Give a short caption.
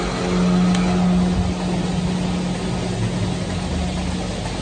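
Steady mechanical hum of milking-parlour machinery.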